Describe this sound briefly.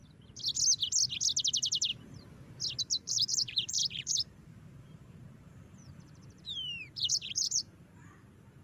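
Yellow-fronted canary singing.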